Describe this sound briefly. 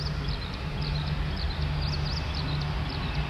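Boeing 787-8 airliner taxiing.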